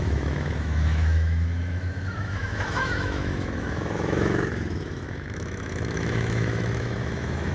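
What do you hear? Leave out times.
A column of motorcycles riding past one after another, their engines running loud and steady.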